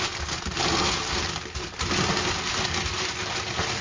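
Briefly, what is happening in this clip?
Brown protective paper being gathered off a countertop and crumpled into a ball by hand.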